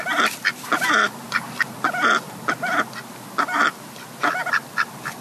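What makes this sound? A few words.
duck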